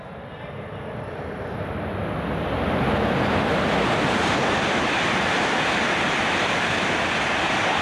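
E7/W7-series Shinkansen passing through a station at speed without stopping. The rush of air and running noise grows over about four seconds as the train approaches, then holds as a loud, steady rushing noise while the carriages sweep past.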